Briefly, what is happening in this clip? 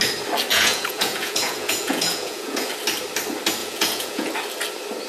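Okra pods being sliced by hand with a knife, the cut pieces dropping onto a metal plate in irregular light clicks and clinks.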